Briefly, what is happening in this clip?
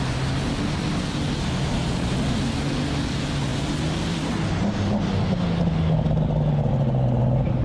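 Alcohol-burning John Deere light super stock pulling tractor engine running hard under load, its pitch climbing and wavering.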